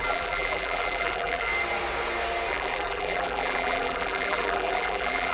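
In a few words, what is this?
background noise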